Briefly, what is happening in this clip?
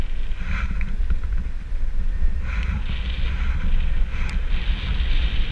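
Mountain bike rolling fast down an asphalt road, heard from a bike-mounted camera.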